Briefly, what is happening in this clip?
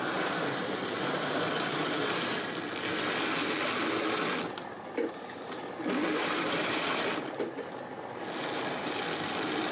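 Tri-ang and Lima model trains running on sectional track: the whirr of small electric motors and the rattle of wheels over the rails, growing louder and fading as trains pass close.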